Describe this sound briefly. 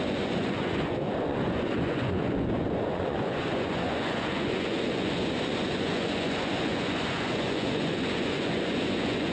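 Freefall wind rushing over a GoPro action camera's microphone during a skydive: a loud, steady buffeting that starts abruptly and holds throughout.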